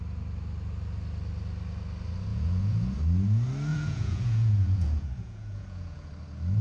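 Hyundai HB20's 1.6 four-cylinder engine idling steadily through a sport exhaust with a carbon-steel muffler, with a deep note. About two and a half seconds in it revs up once and falls back, and near the end the throttle is blipped in a few quick short revs.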